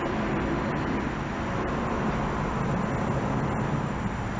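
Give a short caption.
Road traffic noise, a steady rumble that swells and fades as vehicles pass, heard from beneath a concrete bridge.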